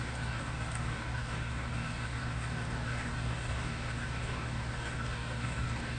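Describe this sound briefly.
Electric desk fan running at a steady speed: an even motor hum with a low tone and a fainter higher whine over a rush of air.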